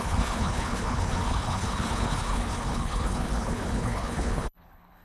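Nitrogen hissing steadily through the refrigerant gauge hose into the line set as the heat pump system is pressurized for a leak test, with a rough low rumble under it. The hiss cuts off abruptly about four and a half seconds in, and only faint room sound follows.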